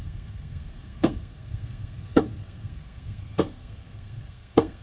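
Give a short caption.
Wooden mallet striking timber.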